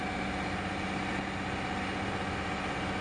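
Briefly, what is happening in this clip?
Yanmar 52-foot boat's diesel engine running steadily under way, with water rushing along the hull.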